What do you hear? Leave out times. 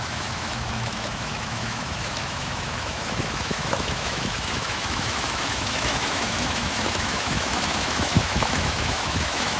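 Small garden waterfall running: water spilling over a flat stone ledge into a shallow pebble basin, a steady splashing trickle.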